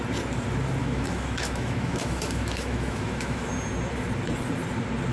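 A scattering of light, sharp clicks and ticks from small objects being handled, over a steady low hum.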